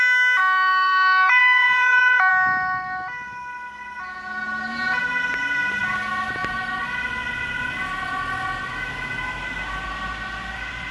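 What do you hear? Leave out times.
Dutch two-tone emergency sirens.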